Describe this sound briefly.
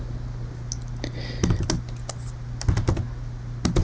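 Typing on a computer keyboard: groups of quick keystrokes separated by short pauses, over a faint steady low hum.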